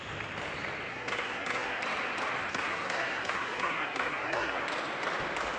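Reverberant badminton-hall din: a dense wash of noise that swells after about a second and a half, with many sharp racket-on-shuttlecock hits from the surrounding courts.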